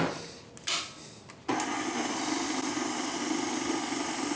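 Electric tilt-head stand mixer with a paddle attachment switched on and running at a steady hum, beating an egg yolk into creamed butter and sugar. Two short clicks come just before the motor starts, about one and a half seconds in.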